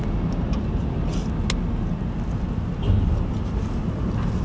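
Steady low rumble of an angkot minibus running, heard from inside its passenger cabin, with a single sharp click a little under two seconds in.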